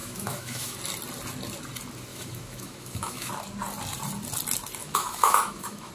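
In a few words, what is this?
paper wrapper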